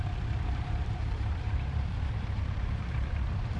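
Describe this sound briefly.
Ferguson TEF20's 2.1-litre four-cylinder diesel engine running steadily under load while pulling a trailed two-furrow plough through the soil.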